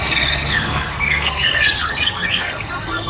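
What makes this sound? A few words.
songbird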